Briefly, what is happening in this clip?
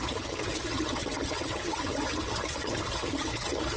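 Steady trickling water running throughout.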